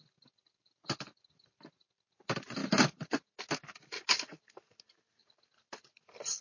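Close, irregular knocks, scuffs and rustles, densest about two and a half to four and a half seconds in: an angler's footsteps and handling of gear on the rocks right beside the phone. A short sharp hiss comes near the end.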